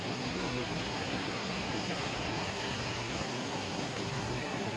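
Waterfall and river rapids: a loud, steady rush of falling and churning white water.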